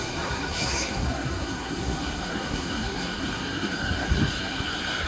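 A JR East E233 series electric commuter train pulling out of the station. It makes a steady low rumble of wheels on rail under a faint steady whine, with a brief high squeal about a second in.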